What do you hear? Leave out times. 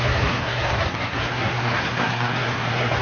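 Steady rain falling, an even hiss of drops.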